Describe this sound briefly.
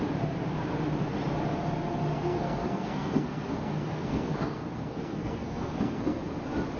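Meitetsu 1000/1200 series limited-express electric train pulling out of the station and gathering speed along the platform, its running noise growing slowly louder.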